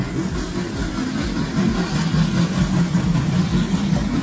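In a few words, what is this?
steam locomotive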